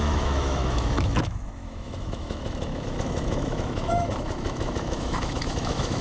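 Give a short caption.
Off-road motorcycle engine revving up and down as the bike is ridden over rough ground.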